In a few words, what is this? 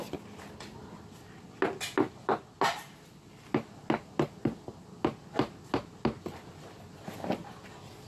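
hand tool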